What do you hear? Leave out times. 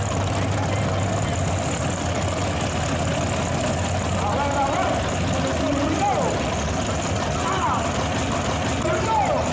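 Drag cars rumbling at the starting line over crowd noise.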